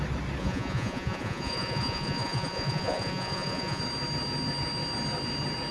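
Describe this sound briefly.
City bus engine idling with a steady low hum while stopped.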